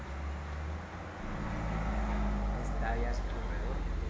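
A low, steady rumble that grows a little louder partway through, with faint voices near the end.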